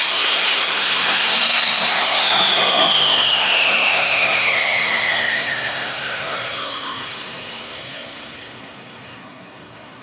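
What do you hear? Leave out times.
Festool plunge router running with a steady high whine as it routes a mortise in a wooden mallet head.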